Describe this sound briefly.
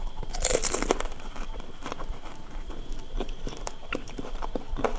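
Close-miked crunching bites and chewing of a crispy fried dumpling.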